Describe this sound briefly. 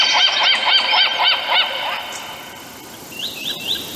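Several songbirds singing: chirps, whistled up-and-down notes and rapid trills, one after another.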